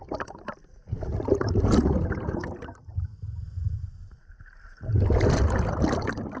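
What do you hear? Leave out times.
Scuba regulator breathing heard underwater.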